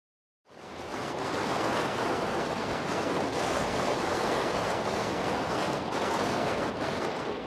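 Strong wind blowing over the microphone: a loud, steady rushing noise that starts abruptly just under a second in.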